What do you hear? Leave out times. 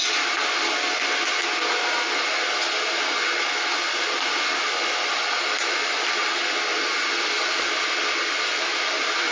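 Steady fan hum of workbench electrical equipment.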